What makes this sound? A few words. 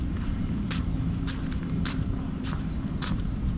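footsteps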